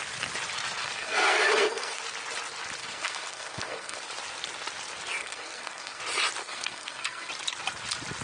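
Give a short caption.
Dakgalbi sizzling in a cast-iron skillet over a wood stove, with a steady hiss and many sharp pops and crackles.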